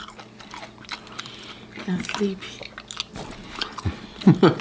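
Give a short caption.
Close-miked chewing and biting of fried takeout food: scattered small wet mouth clicks.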